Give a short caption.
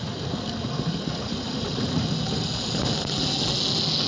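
Fleischmann H0 model train, a Prussian T3 tank locomotive on a Baureihe 80 chassis, running along the track: a steady motor whir and wheel-on-rail hiss that grows louder as it comes close and passes, with a few light clicks from the wheels.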